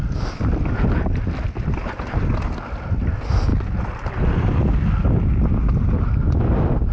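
Wind buffeting the microphone over the rumble and rattle of a mountain bike rolling fast over rough trail, with many small knocks from the tyres and frame hitting bumps.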